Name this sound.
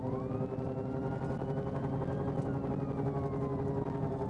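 police siren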